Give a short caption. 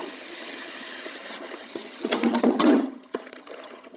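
Cardboard rubbing and scraping as a product box is slid and lifted out of a cardboard shipping carton.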